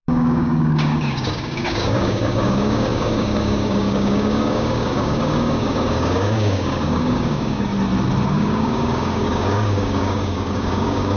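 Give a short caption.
Toyota Starlet KP61 race car's engine running at a fast idle, its revs rising and falling over and over as the throttle is blipped.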